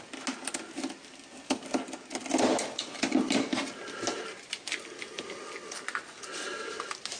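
Utility knife blade scraping and slicing along the plastic jacket of a 100-pair telephone riser cable, with a few sharper clicks about two and a half seconds in. The slit jacket is then pried open by hand, its plastic rustling and crinkling against the wire bundles inside.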